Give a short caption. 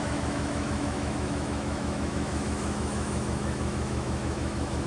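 Subaru Impreza WRX STI (GDB) with an aftermarket muffler, its turbocharged 2.0-litre flat-four idling steadily with an even low exhaust pulse.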